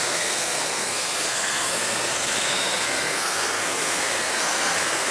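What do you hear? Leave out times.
Several electric RC sprint cars with 13.5-turn brushless motors racing on dirt: a steady hiss of motors and tyres with high motor whines that rise in pitch again and again.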